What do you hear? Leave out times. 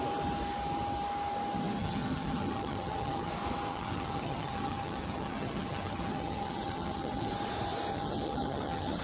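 Jet airliner noise on an airport apron.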